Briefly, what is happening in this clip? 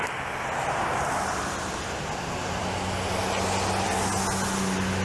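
Diesel snow removal machinery running: a loader-mounted snow blower casting snow into a dump truck, with truck engines and passing traffic, a steady rushing noise throughout.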